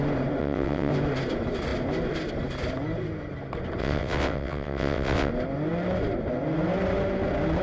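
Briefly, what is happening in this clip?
Jimco desert racing buggy's engine at speed, heard from on board, its revs rising and falling again and again through the gears.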